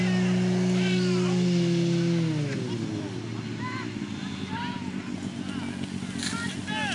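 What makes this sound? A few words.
fire pump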